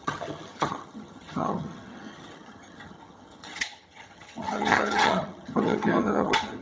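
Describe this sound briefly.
Hands handling a new mountain bike's handlebar and its plastic packaging, with a few sharp clicks of parts being fitted.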